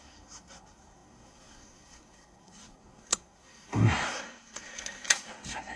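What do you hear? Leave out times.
Intermittent clicks, clinks and rustling as a Garrett metal detector is handled and its shaft adjusted shorter, plastic and metal parts knocking together.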